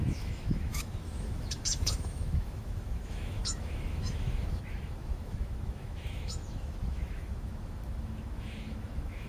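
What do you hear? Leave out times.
European starlings giving short, scattered calls and clicks while feeding.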